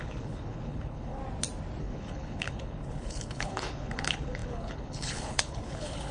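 Crinkling, rustling and small snaps of plastic medical packaging being handled and peeled open, with a few sharp clicks, the sharpest near the end.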